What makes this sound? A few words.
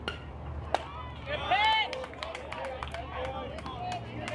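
crowd shouting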